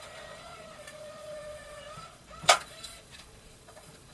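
8mm camcorder ejecting its tape: a brief beep at the start, a faint motor whine from the tape mechanism for about two seconds, then a sharp click about two and a half seconds in as the cassette compartment pops open.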